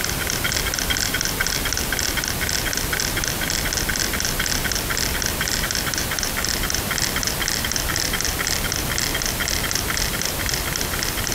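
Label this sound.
ticking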